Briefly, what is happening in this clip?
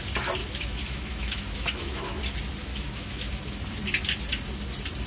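Hot oil crackling in a wok as spoonfuls of tofu-and-egg batter go in to fry: a steady sizzle with scattered sharp pops.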